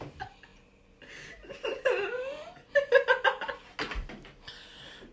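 People laughing and giggling in short bursts, including a run of quick ha-ha pulses about two and a half seconds in.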